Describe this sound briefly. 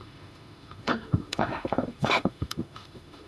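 A spatula stirring dried prawns into roasting grated coconut in a pan: irregular scrapes, rustles and sharp knocks of the spatula against the pan.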